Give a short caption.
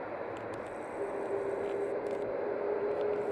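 Jet engines of a Boeing 747-400F freighter running as it rolls along the runway: a steady rushing noise.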